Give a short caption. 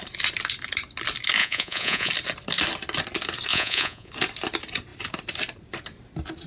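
Plastic wrapper of a hockey card pack being torn open and crinkled.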